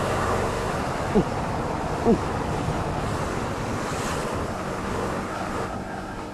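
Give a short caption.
Sea surf breaking and washing against the foot of a rocky sea cliff: a loud, continuous rush that swells and eases, with wind buffeting the microphone.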